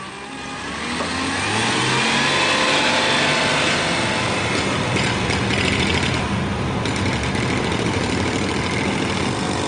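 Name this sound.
engine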